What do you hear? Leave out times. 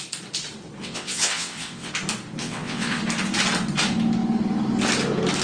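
Clinging protective plastic film being peeled off an iMac's screen: a run of crackles.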